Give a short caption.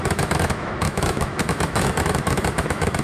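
Kerala temple-festival fireworks barrage (vedikettu): a dense, unbroken stream of bangs and crackling as shells are fired in quick succession and burst overhead, with no let-up.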